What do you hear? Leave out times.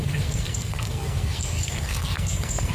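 Outdoor field ambience: a steady low rumble of wind on the microphone, with short, faint, high chirps scattered throughout.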